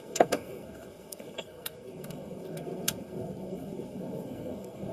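Ratchet wrench clicking as alternator mounting bolts are backed out, with a few sharp metallic clinks of tools against metal, the loudest about half a second in.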